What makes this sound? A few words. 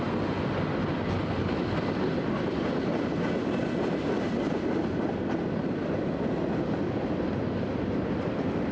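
freight train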